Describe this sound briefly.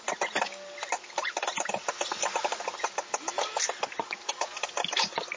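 Tape being peeled off a freshly painted crankbait body, with a hobby knife tip picking at the tape edges: a dense, continuous run of small crackles and scratchy clicks.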